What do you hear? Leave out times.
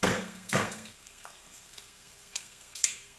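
Pork belly strips sizzling and spitting in a frying pan, with many sharp pops of fat and a few louder knocks of tongs and fork against the pan.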